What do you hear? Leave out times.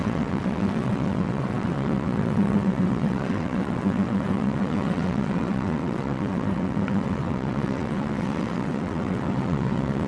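Low steady drone of a large ship's diesel engines across the water, mixed with wind rumbling on the microphone.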